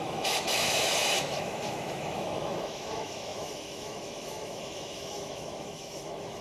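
Oxy-fuel torch flame rushing steadily as it heats the old rubber bushings in the E36's rear suspension to burn them out, with a louder hiss for about a second near the start.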